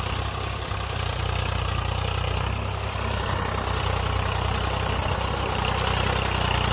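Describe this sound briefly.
Swaraj 855 FE 4WD tractor's three-cylinder diesel engine running steadily while pulling an 11-tine cultivator through dry soil.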